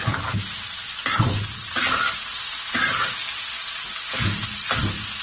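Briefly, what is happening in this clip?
Crab fried rice sizzling in a hot wok, stirred and scraped with a metal spatula.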